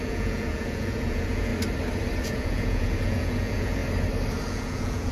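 Tractor engine running steadily, heard from inside the cab as a low, even drone.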